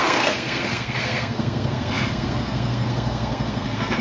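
A steady machine hum, like a motor or engine running, with a low drone under a wash of noise that swells briefly at the start.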